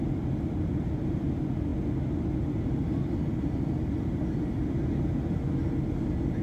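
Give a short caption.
Steady jet airliner cabin noise heard from a window seat over the wing: a constant deep rumble of engines and airflow, with a faint steady whine on top.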